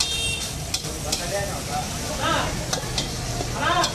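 Metal spatulas scraping and clanking against a large steel wok as fried rice is tossed and stirred, with irregular metallic strokes over a steady sizzle.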